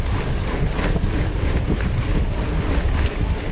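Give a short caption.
Steady rumbling noise of a mountain bike being ridden: wind over the microphone and tyres running on the ground, with scattered small clicks and rattles.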